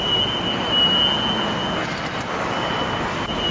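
Steady mechanical background noise with a constant high-pitched whine running through it, and a few light clicks about one and a half seconds in.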